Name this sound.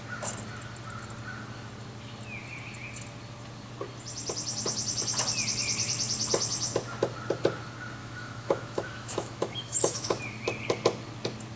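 woodpecker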